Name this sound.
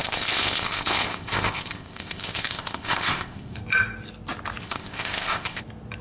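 plastic wrapper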